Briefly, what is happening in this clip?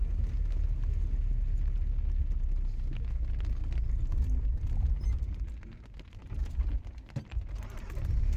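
Jeep driving down a muddy mountain track, heard from inside the cab: a steady low rumble of engine and road noise with scattered rattles and knocks.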